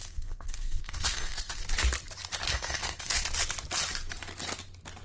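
Foil wrapper of a Panini Prizm football card jumbo pack being torn open and crumpled by hand: a dense run of crinkling and tearing.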